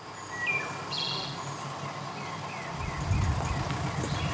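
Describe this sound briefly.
Birds chirping and calling.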